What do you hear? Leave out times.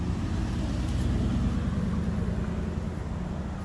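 Sports car engines accelerating through a city intersection, the revs climbing and stepping back down between gear changes.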